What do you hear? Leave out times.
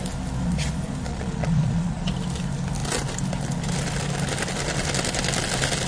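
A plastic spoon scraping and clicking through thick dough in a bowl.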